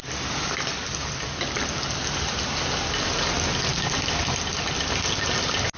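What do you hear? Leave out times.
Cornflour-coated chicken pieces deep-frying in hot oil in a steel kadai: a steady crackling sizzle.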